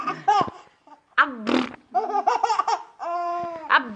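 A baby of about seven months laughing in repeated bursts, with sharp gasping breaths between them.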